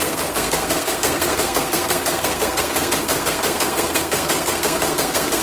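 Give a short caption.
CNY computerized embroidery machine stitching a design, its needle and freshly fitted rotary hook running at a steady, fast stitching rhythm.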